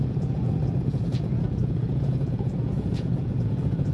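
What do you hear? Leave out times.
Motorcycle engines idling in a packed crowd of stopped bikes, a steady low drone that holds level throughout.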